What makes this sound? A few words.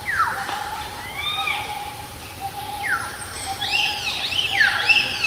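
animal call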